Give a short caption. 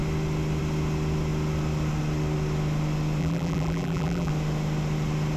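Bell 47 helicopter's piston engine and main rotor running steadily on the ground, a loud continuous drone with a strong low hum.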